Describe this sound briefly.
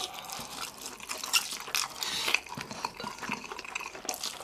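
Close-up eating sounds: Chapagetti black-bean noodles being slurped and sauce-glazed chicken drumsticks being chewed. Many short wet mouth clicks, with a few longer slurps in between.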